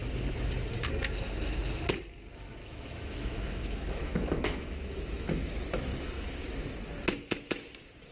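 Airsoft gunfire: scattered sharp snaps, a few single ones and then a quick cluster of three near the end. A steady low rumble underneath drops away about a quarter of the way in.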